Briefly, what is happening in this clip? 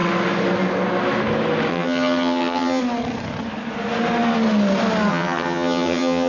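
Peugeot 9X8 hypercar's twin-turbo V6 racing hard, its pitch climbing again and again through upshifts.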